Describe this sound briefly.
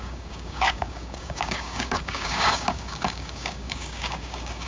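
Paperback book pages rustling and crinkling as they are turned and handled.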